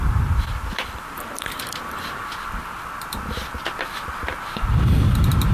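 Computer mouse clicking, a few single clicks spaced a second or more apart, over a faint steady hum and a low rumble that swells near the end.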